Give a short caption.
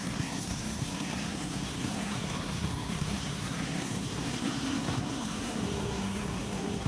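Small engine-driven water pump running steadily, with the hiss of a high-pressure water jet from a hose blasting onto gravel.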